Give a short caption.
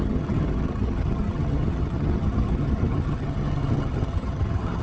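TVS Apache motorcycle engine running steadily while cruising on an open road, with heavy wind rushing over the bike-mounted microphone.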